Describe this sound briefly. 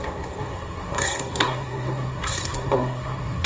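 Ratchet wrench clicking in short bursts of strokes as the exhaust flange bolts are tightened down evenly on both sides.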